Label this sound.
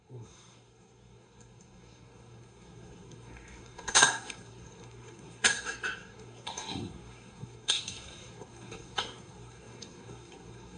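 spoon and dishes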